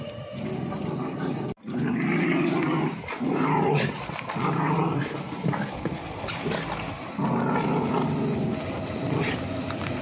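Two playing dogs, an Italian greyhound and an Italian greyhound–Pomeranian mix, growling in rough play as they chase and wrestle, with a brief break about one and a half seconds in.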